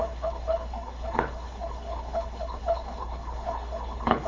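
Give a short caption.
Metal stir stick scraping and clinking quickly around the inside of a glass Pyrex measuring cup, mixing colorant into liquid plastisol.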